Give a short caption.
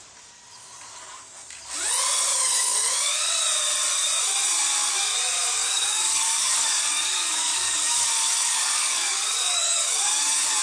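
Electric RC truck motor whining at speed, its pitch wavering as it spins donuts on wet concrete.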